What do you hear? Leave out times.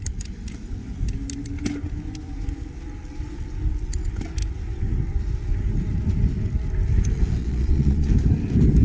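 Wind rumbling on the microphone of a camera on a moving mountain bike, with scattered clicks and rattles from the bike.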